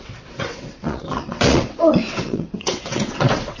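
Cardboard box and plastic packaging being handled, with rustles and knocks around the middle and near the end. Short whining vocal sounds come twice in between.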